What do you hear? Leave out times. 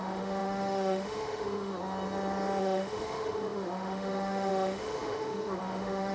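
Bissell upright vacuum cleaner running on carpet.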